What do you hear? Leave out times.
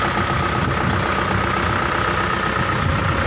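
Kubota MU4501 tractor's four-cylinder diesel engine running steadily at low revs as the tractor is driven down off a truck and away.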